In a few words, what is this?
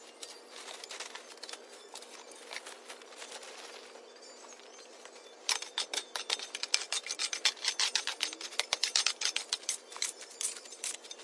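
shovel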